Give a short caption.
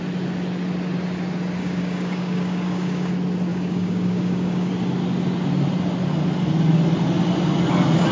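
Steady low drone of amphibious vehicle engines running in the water.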